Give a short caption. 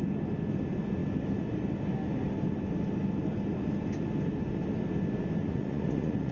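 Airbus A320neo cabin noise: its Pratt & Whitney PW1100G geared turbofan engines running steadily, heard from inside the cabin as a constant rumble with a few steady hums riding on it.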